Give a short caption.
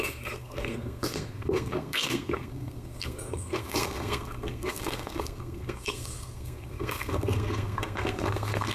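A person chewing a forkful of crisp lettuce salad: crunching and wet mouth clicks go on throughout.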